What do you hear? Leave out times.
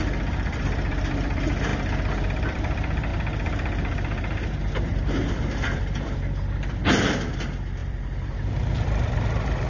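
Diesel engines of a farm tractor and a backhoe loader running steadily.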